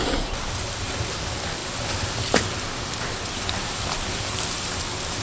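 Water at a rolling boil in a large cauldron: a steady bubbling hiss, with one sharp click about two and a half seconds in.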